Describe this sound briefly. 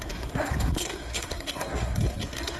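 Mountain bike rattling and clicking as it rides over a rough, rutted dirt road, with many irregular sharp clicks over a steady low rumble.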